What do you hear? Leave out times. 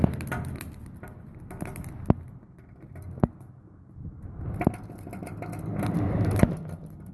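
Sticks burning in a homemade rocket stove.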